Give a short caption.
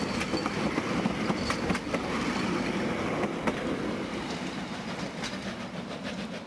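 Steam locomotive A428 working past close by with its passenger carriages.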